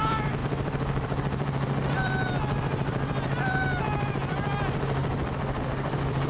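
Helicopter rotor chop and engine hum heard close up from the skid while airborne, a rapid steady chopping over a constant low drone. Over it, a man straining through pull-ups hanging from the skid lets out several short high-pitched yells of effort.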